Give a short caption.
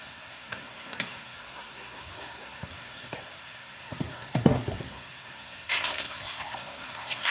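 A dull thump.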